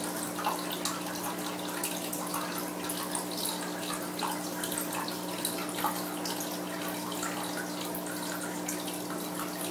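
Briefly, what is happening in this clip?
Water in an aquarium tank dripping and trickling in fine, irregular drips, over a steady low hum.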